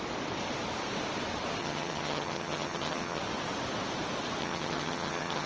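Fast mountain river rushing over rocks in rapids: a steady, unbroken noise of running water.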